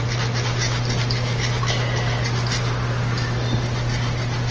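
A wedge of hard Parmigiano Reggiano cheese is grated on a rasp-style grater, giving repeated faint rasping strokes over a steady low hum.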